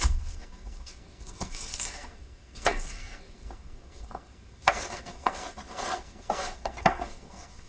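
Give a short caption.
Kitchen knife dicing a yellow onion on a wooden board: a run of irregular chopping strikes, each a sharp knock of the blade through the onion onto the wood.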